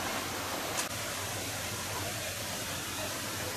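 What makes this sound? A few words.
stream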